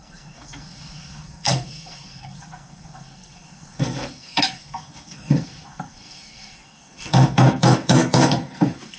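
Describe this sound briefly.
Metal spreader parts and hand tools clanking and knocking as they are handled, with scattered single knocks.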